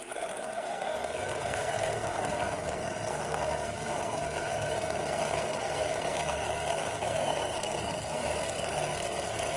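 Stick (SMAW) welding arc from a 3/32-inch E6010 electrode run at about 60 amps on 2-inch Schedule 80 carbon steel pipe, crackling steadily through a root pass.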